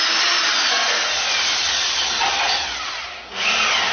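Corded electric drill working into steel furring channel: a loud, harsh grinding run with a whine that rises and falls as the trigger is worked. It stops briefly about three seconds in, then starts again.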